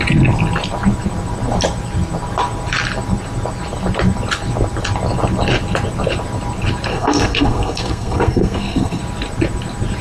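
A person chewing a mouthful of a pita-wrapped lamb yiros, with faint wet mouth clicks and smacks scattered throughout. A single louder, sharper crackle comes about six and a half seconds in.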